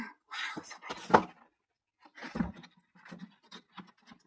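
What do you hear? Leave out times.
Glossy photobook pages being handled and turned by hand.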